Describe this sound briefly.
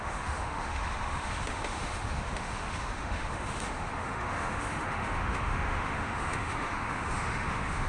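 Wind rushing over the microphone of a bicycle-mounted camera and tyres rolling over a dirt path, with a few small clicks from bumps along the way.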